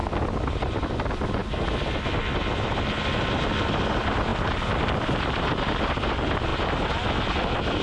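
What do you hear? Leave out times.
Heavy wind buffeting the microphone on a small motorboat under way, over the steady running of the boat and water rushing past the hull.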